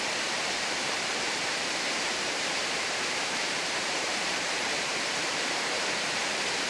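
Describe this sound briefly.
Heavy rain falling on forest foliage: a steady, even hiss.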